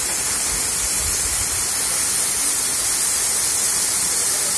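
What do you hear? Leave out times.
Waterfall: thin streams of water falling down a rock face and splashing, a steady hiss of falling water and spray.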